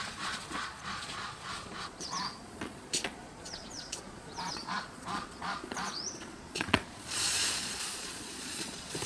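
Domestic ducks quacking in quick runs, with a few high chirps between them. About seven seconds in comes a sharp click, followed by a loud, steady rustling hiss of leafy bamboo branches being gathered up and dragged over stone paving.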